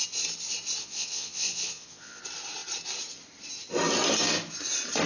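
A Scotch-Brite abrasive pad wet with isopropanol scrubbing a cast aluminium clutch release bearing guide spigot by hand, in quick back-and-forth strokes at about four a second. The rubbing eases off and quietens in the middle, then comes two louder strokes near the end.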